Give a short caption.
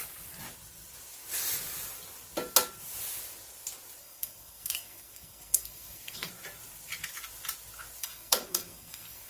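Eggs cracked against a cast-iron Dutch oven and dropped into food sizzling in it.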